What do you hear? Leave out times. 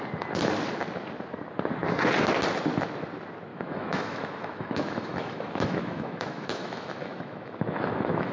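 Many Diwali fireworks and firecrackers going off at once across a city: a continuous din of distant bangs with frequent sharp cracks and a few louder swells of bursts.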